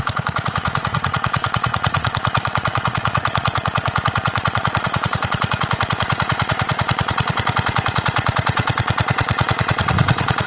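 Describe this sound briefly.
Single-cylinder 5 hp diesel engine of a walk-behind power tiller running with a fast, even chugging while it pulls a plough through soil.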